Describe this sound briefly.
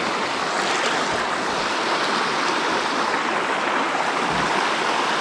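Shallow, rocky trout river running through riffles: a steady rush of flowing water.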